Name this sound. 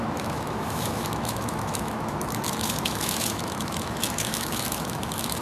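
running water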